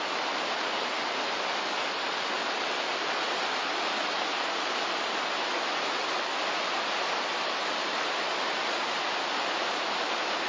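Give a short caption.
Steady rain falling on the plastic sheeting of a polytunnel, a dense even hiss with no separate drops standing out.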